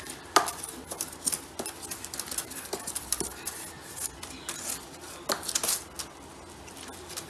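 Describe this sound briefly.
Irregular light clicks and taps of a cat-teaser wand toy being flicked and knocked against a cardboard scratcher and the floor, with a few louder knocks among them.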